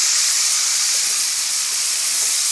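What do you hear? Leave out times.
Harbor Freight Black Widow HVLP spray gun blowing compressed air in a steady high hiss, its trigger fully pulled back with the air valve and fan wide open. It is drawing down the compressor tank in an air-consumption test.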